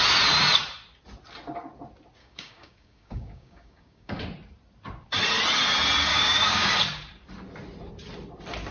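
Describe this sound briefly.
Cordless drill backing screws out of sheet-metal stove pipe: three short runs, the motor pitch rising as it spins up. Light clicks and knocks between the runs.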